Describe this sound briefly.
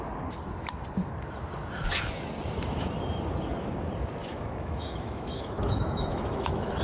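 An angler casting a spinning rod: a few sharp clicks and brief swishes over a steady outdoor rush, from an overhand cast that went wrong.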